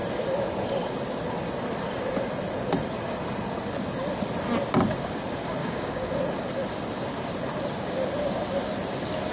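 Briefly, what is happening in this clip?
Steady high-pitched shrilling of insects, with a few sharp clicks.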